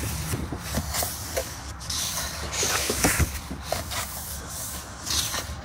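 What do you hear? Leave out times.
Paper pages of a colouring book being turned and handled: several rustling swishes of paper with small knocks.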